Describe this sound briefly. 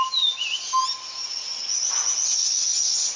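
Mountain forest soundscape.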